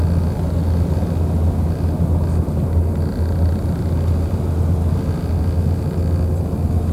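Steady low outdoor rumble, with a faint high tone coming and going.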